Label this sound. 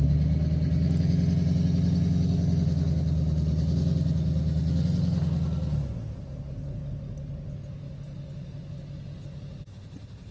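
engine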